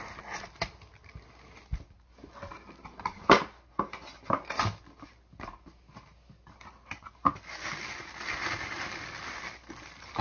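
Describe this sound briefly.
A cardboard microphone box being opened by hand: the lid scrapes and taps as it is worked off and the inner flaps are folded back, with a few sharper knocks.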